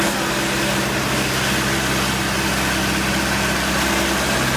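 Tandem (double-drum) road roller's diesel engine running steadily with a loud, even drone.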